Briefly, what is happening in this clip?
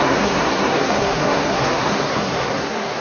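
Sea surf breaking and washing over shoreline rocks.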